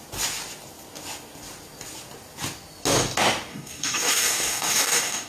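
Hands kneading piadina dough on a floured wooden pastry board: soft rubbing and pressing, two sharp slaps about a third of a second apart a little after two and a half seconds in, then more rubbing and brushing.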